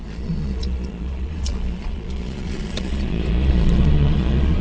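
A car engine's low rumble that swells to a peak about four seconds in and then eases off, with a few light clicks of a plastic spoon against a paper cup.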